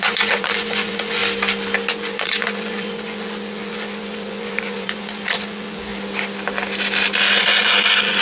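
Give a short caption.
Hand tools and hands working leather straps on a cutting mat: bursts of scratching and scraping with sharp clicks and knocks between them, over a faint steady hum.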